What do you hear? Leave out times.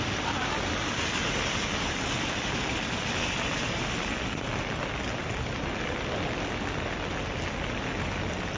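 Steady rain falling on pavement and puddles, an even hiss.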